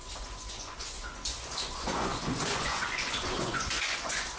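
Footsteps splashing and crunching on the wet gravel and ties of a mine-tunnel track, a handful of irregular steps starting about two seconds in.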